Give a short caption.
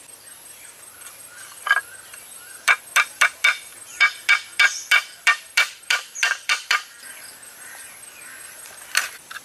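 Sharp knocks on bamboo: one.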